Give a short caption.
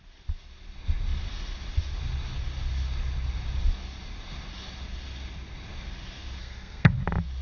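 Motorboat underway on choppy water.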